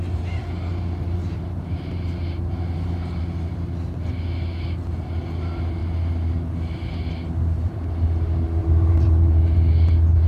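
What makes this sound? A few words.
push broom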